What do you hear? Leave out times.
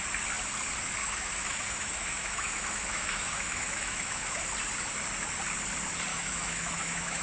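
River water flowing and trickling steadily.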